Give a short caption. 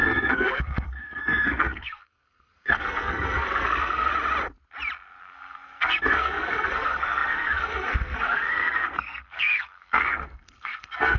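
HPI Savage Flux RC truck's brushless electric motor and geartrain whining as it drives through a shallow rocky creek, with water splashing and the chassis knocking over stones. The whine stops and restarts abruptly several times.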